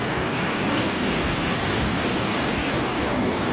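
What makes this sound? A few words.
wind noise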